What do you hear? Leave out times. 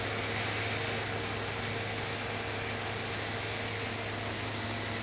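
New Holland TX36 combine harvester running under load while threshing wheat.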